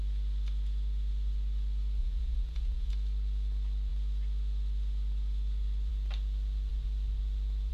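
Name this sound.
mains hum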